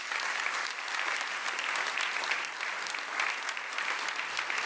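Audience applauding: a steady clapping of many hands.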